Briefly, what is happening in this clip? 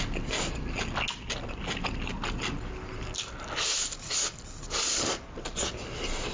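Close-miked eating.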